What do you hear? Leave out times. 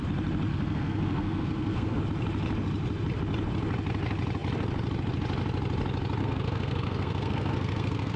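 Harley-Davidson Sportster Iron 883's air-cooled V-twin running steadily under way as the bike cruises.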